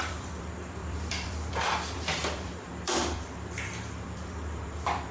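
A few light knocks and clicks as a phone charger and its cable are handled, the sharpest a little past halfway, over a steady low hum.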